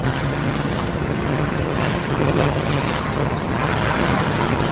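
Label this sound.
ocean surf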